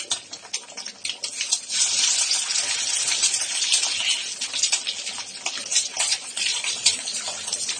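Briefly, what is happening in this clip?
Batter-coated custard cake pieces deep-frying in hot oil in a kadai: a steady crackling sizzle full of tiny pops, with a few sharper clicks.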